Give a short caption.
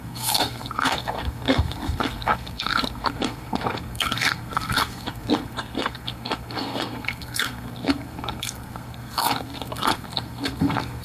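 Close-miked chewing and crunching of a raw cucumber stick, with wet mouth clicks.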